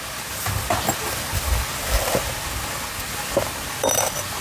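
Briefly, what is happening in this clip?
Knife and clay pot knocking and scraping as beef stew is tipped and scraped out of the clay pot into a bowl. The sound is scattered clinks and knocks.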